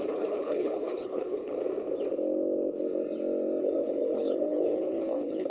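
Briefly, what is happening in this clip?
80cc dirt bike engine running under throttle, heard from the rider's helmet camera.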